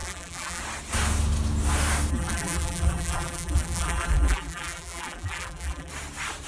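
Cerakote Trim Coat applicator wipe rubbed by a gloved hand along a plastic truck trim panel, a run of soft wiping strokes. A low hum comes in about a second in and drops away after about four and a half seconds.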